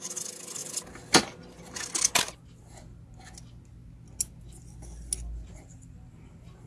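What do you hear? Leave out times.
Small metal parts being handled.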